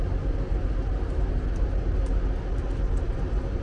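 Steady low rumble of a ship's engines and machinery heard inside the vessel, with a faint steady hum over it.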